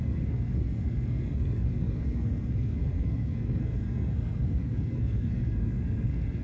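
Airliner cabin noise during descent: a steady low rumble of engines and airflow, with faint steady whine tones above it.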